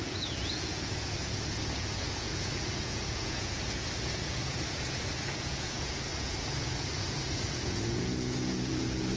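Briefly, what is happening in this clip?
Heavy rain pouring steadily onto a flooded street, a constant hiss. Several cars drive past through the water, their engines humming.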